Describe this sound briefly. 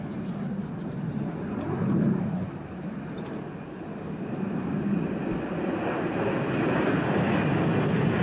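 Aero L-39 Albatros jet trainers flying past: the continuous rush of their turbofan engines, with a high whine that bends up and down in pitch as they pass.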